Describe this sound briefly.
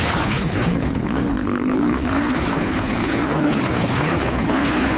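Motocross bike engine heard up close from the rider's helmet, revving up and down over and over as the bike accelerates, shifts and backs off around a dirt track.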